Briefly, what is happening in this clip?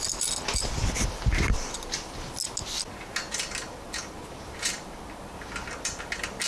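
Small metal parts and tools clinking and tapping against an aluminium extrusion frame during hand assembly, in irregular scattered clicks.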